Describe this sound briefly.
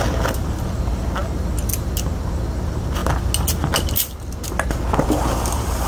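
Light, scattered clinks of stacked bangles on the wrists as hands stitch a button on by needle and thread, mixed with soft rubbing of thread and cloth.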